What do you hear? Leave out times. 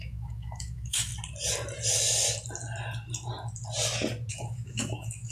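Close-miked chewing of rice, red lentil dal and fried fish, with wet mouth clicks and the soft squish of rice being mixed by hand on the tray. A steady low hum runs underneath.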